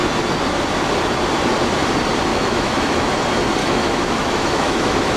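Steady rushing flight-deck noise of an Airbus A330 on final approach, airflow over the cockpit mixed with the hum of air conditioning and engines, unchanging throughout.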